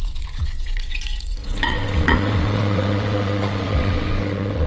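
Water poured into a ceramic bowl, a steady rushing splash that starts about two seconds in, with a couple of clinks, over a steady low hum.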